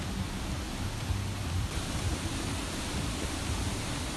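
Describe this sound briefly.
Waterfall pouring over rock ledges into a pool.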